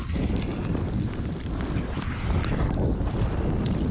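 Wind buffeting an open microphone in a steady low rumble, with a few sharp clicks, the clearest just after the start and two close together near three seconds in.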